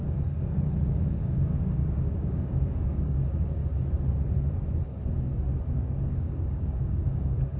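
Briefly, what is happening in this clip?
Steady low rumble of a Suzuki Ertiga's engine and tyres on the road, heard from inside the cabin while driving.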